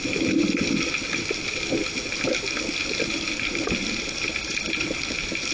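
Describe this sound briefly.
Underwater sound picked up by a camera in a waterproof housing.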